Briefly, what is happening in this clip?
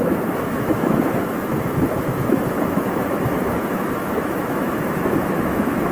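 Steady muffled rush of wind and riding noise on a moving motorcycle, picked up by a Sena SMH10 helmet intercom microphone; no clear engine note stands out.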